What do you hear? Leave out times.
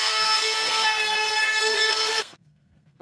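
Ryobi cordless trim router running at a steady high whine as it routes along a wooden board.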